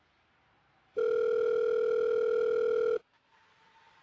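Telephone call tone as a phone call is placed: one loud, steady beep lasting about two seconds, starting about a second in.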